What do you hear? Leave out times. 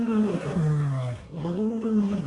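Lionesses snarling and growling at each other in a fight.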